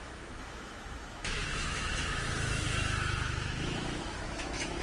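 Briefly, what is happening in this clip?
A car driving past.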